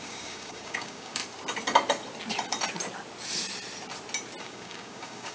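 Scattered light metal clicks and clinks as a steel hook-type belt splice and a rubber baler belt are worked into a metal belt splicing jig by hand, with a short scrape a little past the middle.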